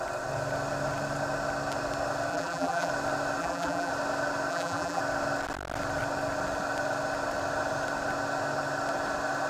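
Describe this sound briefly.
Continental IO-360 six-cylinder, 210 hp engine and propeller of an Express-CT light aircraft, heard from the cabin.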